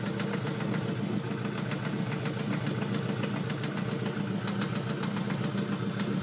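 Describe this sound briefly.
Honda LS/VTEC hybrid four-cylinder engine idling steadily with a fast, regular knock in time with the engine, which the owner suspects is rod knock but is not sure.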